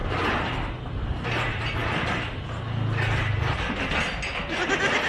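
A man wailing in an exaggerated mock cry.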